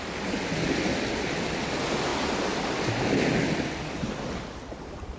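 Small sea waves breaking and washing up a sandy shore, a steady surf sound that swells about three seconds in and eases off near the end.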